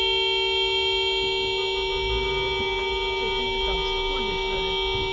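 A car horn held down in one long, steady blast.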